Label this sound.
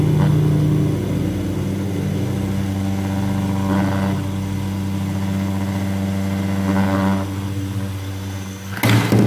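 electric fan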